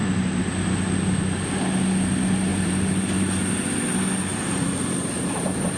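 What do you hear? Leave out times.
A diesel train running at a station with a steady engine note.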